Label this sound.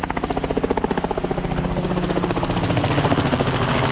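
engine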